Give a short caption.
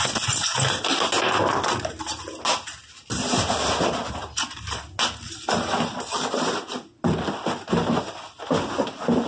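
Styrofoam packing pieces being trimmed and handled, scraping and squeaking, with cardboard box flaps rustling.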